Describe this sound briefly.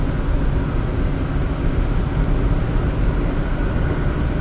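Steady road and engine noise of a car cruising at highway speed, heard from inside the cabin.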